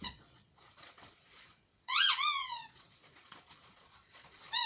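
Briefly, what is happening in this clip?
A plastic mailer bag rustling as it is opened and handled.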